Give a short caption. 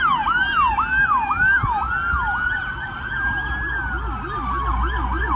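Police car sirens on a highway, switching between a slow rising-and-falling wail and a rapid yelp, over the low rumble of road traffic.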